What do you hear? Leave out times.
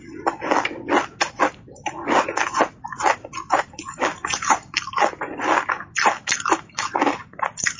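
Ice coated in matcha powder being bitten and crunched between the teeth: a dense run of sharp crunches, with a few short pauses.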